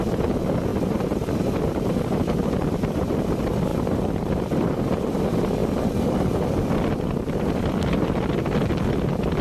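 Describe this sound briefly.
Steady rush of wind buffeting the microphone over the running of a motorcycle tricycle (motorcycle with sidecar) cruising at road speed.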